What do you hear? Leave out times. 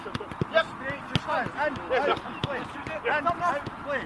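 Footballs being kicked in a training drill: sharp thuds at irregular intervals, mixed with players' shouts and calls.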